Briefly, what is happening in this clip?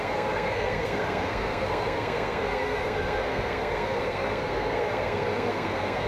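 A steady, even rushing noise with a low rumble underneath. It runs without breaks or distinct knocks.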